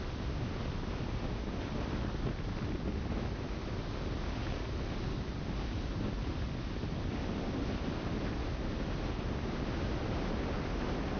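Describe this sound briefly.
Steady wind noise on the microphone over the rush of open-sea waves, a constant low-heavy roar without breaks.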